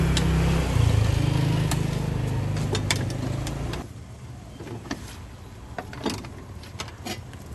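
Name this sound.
vehicle engine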